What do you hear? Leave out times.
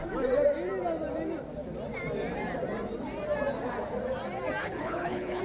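Many people talking at once.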